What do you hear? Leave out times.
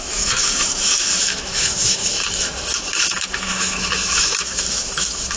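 A square of paper rustling and crackling as it is folded by hand along its pre-made creases, with a scatter of short crisp crinkles throughout.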